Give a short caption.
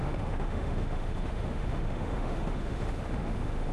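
Wind rushing and buffeting over the microphone of a Kawasaki Ninja 650 on the move, with the motorcycle's engine running underneath, steady and loud with gusty swells.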